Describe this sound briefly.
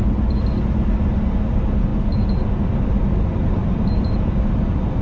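Steady drone of a semi-truck cab at highway speed, engine and road noise with a heavy low rumble.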